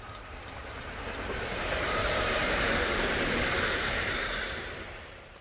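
EN57 electric multiple unit passing close by, a rush of wheels on rail that builds, is loudest about two to four seconds in, then fades and cuts off just before the end.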